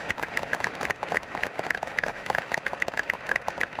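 Theatre audience applauding: many hands clapping in a dense, even patter that keeps up steadily.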